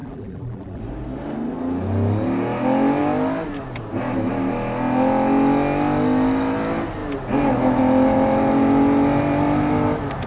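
A racing engine accelerating hard up through the gears, its pitch climbing and then dropping sharply at three gear changes, roughly every three seconds.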